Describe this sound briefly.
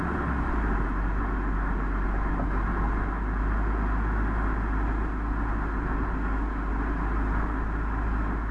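Car driving on a road: a steady low rumble of engine and tyre noise.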